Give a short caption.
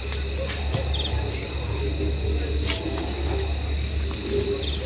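Crickets chirring in a steady, high, unbroken drone over a low hum.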